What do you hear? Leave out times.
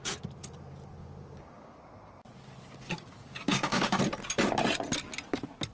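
Keys jangling and metal clicks and clatter from a steering-wheel lock bar being handled and fitted on a truck's steering wheel.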